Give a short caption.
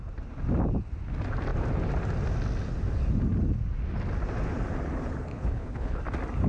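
Wind rushing over a riding mountain biker's camera microphone, mixed with the rumble of the bike rolling over a dirt trail.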